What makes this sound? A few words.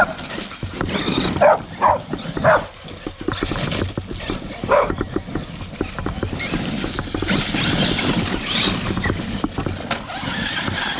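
dog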